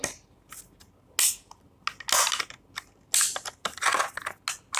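Clear plastic egg carton used as a homemade pop-it, its cups pressed in by fingers: sharp plastic pops and cracks. Single pops come about a second apart at first, then quicker runs of pops near the end.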